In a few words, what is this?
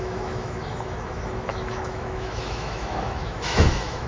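thump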